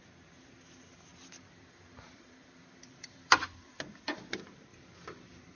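A few light knocks and clicks over a faint steady low hum. The sharpest comes about three seconds in, followed by a quick run of smaller ones.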